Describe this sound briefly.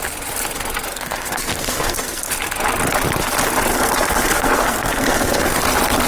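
Haibike SDURO HardNine 1.5 hardtail e-mountain bike riding over a trail: steady tyre noise on loose ground, with frequent clicks and rattles from the bike.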